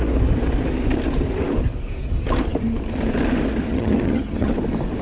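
Downhill mountain bike descending a dry dirt trail, heard from a camera mounted on the rider: a steady rush of tyre and wind noise with the bike rattling and a few sharp knocks over bumps.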